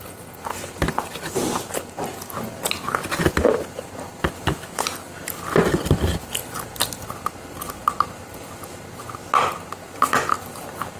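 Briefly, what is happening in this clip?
A person chewing and crunching food right at a clip-on microphone, with irregular crisp bites and crackles.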